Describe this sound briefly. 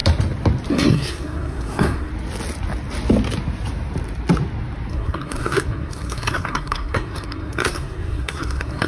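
A hard plastic carrying case being handled on a tiled floor and opened: irregular knocks and clicks from the case shell and its latches.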